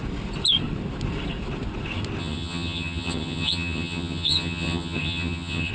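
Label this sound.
wind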